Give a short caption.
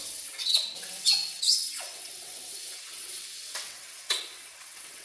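Infant macaques giving short, high-pitched squeaks and cries several times, with light splashing of water in a plastic basin.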